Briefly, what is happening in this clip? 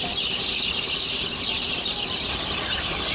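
Wetland ambience: a dense, steady chorus of high-pitched chirping over a low rumble.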